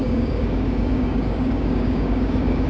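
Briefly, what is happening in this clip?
Steady drone of a moored ferry's machinery: a low hum with a few held tones over a rumble, unchanging.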